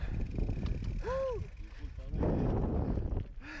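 Mountain bike tyres rolling over a loose dirt trail with wind rush on the microphone, and a short vocal call a bit over a second in. Past the middle comes a louder rush of tyre-on-dirt noise as another mountain bike passes close.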